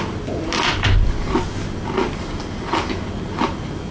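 Water biscuit crackers topped with vegan cheese being crunched and chewed with mouths full: a handful of short, irregular crunches.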